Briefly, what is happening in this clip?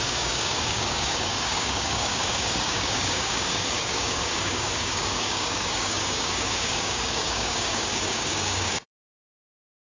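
A small waterfall pouring into a rocky pool: a steady, full rush and splash of falling water with no break.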